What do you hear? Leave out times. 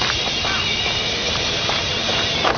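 A multi-winged RC ornithopter's small electric motor and gear drive in flight: a steady high whine that wavers in pitch, with scattered light ticks from the flapping mechanism.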